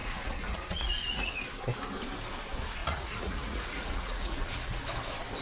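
Oriental magpie-robins giving a few short, high chirps and whistled notes, spaced out, over a steady background hiss.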